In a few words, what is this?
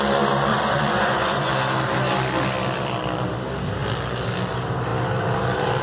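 UTV engine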